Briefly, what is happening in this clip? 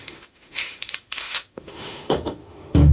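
Handling noise of a studio microphone's shock mount and pop filter being fitted and adjusted: a run of small plastic clicks and scratches.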